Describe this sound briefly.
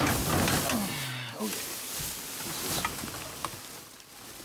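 Plastic garbage bags rustling and crinkling as they are shifted and dug through by hand, with scattered clicks and a couple of sharper rustles.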